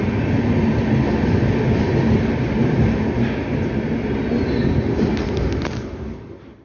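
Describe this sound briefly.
Passenger train rolling alongside a station platform.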